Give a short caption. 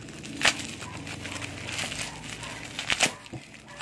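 Thin clear plastic wrapper crinkling and rustling as it is peeled off a microfiber towel by hand, with a few sharper crackles.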